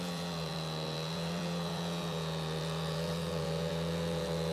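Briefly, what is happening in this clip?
Propeller and motor of a radio-controlled aerobatic airplane holding a nose-up hover, its pitch wavering gently with small throttle corrections.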